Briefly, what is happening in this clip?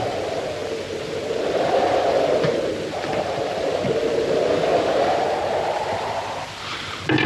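Radio receiver being tuned: a faint wavering whistle over static that slowly rises and falls in pitch as the dial turns.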